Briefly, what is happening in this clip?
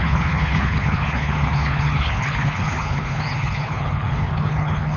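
Footsteps walking across pasture over a steady low rumble, with small birds chirping now and then.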